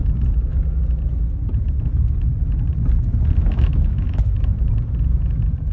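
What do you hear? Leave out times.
Off-road jeep engine running at low speed as the vehicle rolls along a rough dirt road, heard from inside the cab as a steady low rumble.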